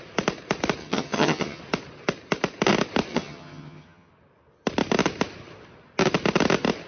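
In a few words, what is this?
fireworks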